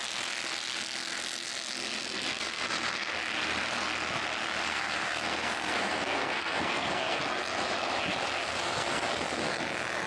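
Several Bandolero race cars' small engines buzzing at racing speed as the pack laps the short oval, a steady, loud, high-revving drone with no let-up.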